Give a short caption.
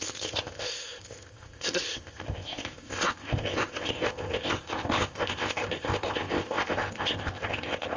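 Close-miked crunching bites and chewing of crispy fried chicken with a crisp glazed coating, sharp crackles coming thick and fast with a couple of brief pauses.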